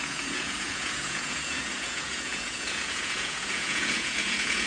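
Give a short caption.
Plarail Edward battery-powered toy train running on plastic track: the steady whir of its small motor and gears with a low hum.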